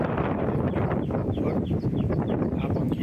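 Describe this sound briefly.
Wind buffeting the microphone with a steady rumble, while small birds chirp repeatedly in short, high, falling notes.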